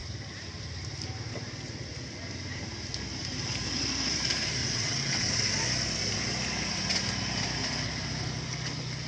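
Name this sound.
engine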